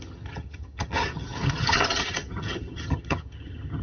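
Handling noise as a flexible tape measure is laid along a diamond painting canvas with its clear plastic cover film: crinkling and rustling with a few sharp clicks, the loudest rustle about two seconds in.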